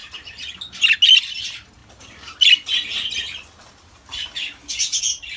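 Budgerigar chirping and squawking in short, harsh, high calls, in three bouts: about a second in, near three seconds and near five seconds.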